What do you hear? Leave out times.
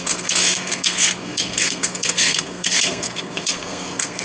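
A hand vegetable peeler scraping down a raw carrot in quick, uneven repeated strokes, each a short rasp as a strip of peel comes off.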